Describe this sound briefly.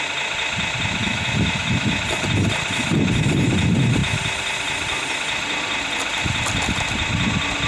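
Small electric motors whining steadily at a high pitch.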